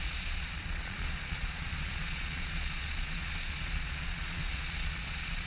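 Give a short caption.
Triton bass boat's outboard motor running at full throttle.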